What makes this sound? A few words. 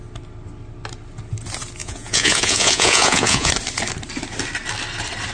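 card pack wrapper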